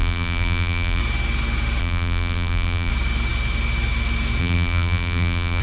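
Medical transport helicopter running on the ground with its main rotor turning: a steady high turbine whine over a low, even rotor drone.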